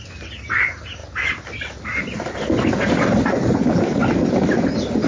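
A flock of young chickens clucking and chirping in short calls. About two and a half seconds in, a dense scuffling of many feet starts up and carries on as the flock runs across bare dirt, with the calls continuing over it.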